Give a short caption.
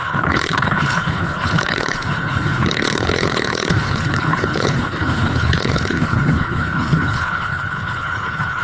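Small Cessna's piston engine idling, heard inside the cabin as the plane taxis, with irregular bumps and rattles and a steady thin whine above it.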